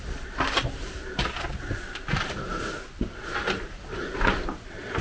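Slow footsteps and scuffs on a hard floor, about one step every three-quarters of a second.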